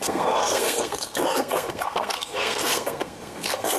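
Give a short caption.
Close-up eating sounds of raw marinated crab: shell cracking and crunching between the teeth, with wet sucking and chewing as the meat is drawn out of the shell, many short clicks and smacks throughout.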